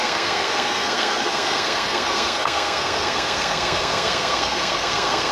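Steady, even hiss like rushing water, with one short high chirp about two and a half seconds in; the sound cuts off abruptly just before the end.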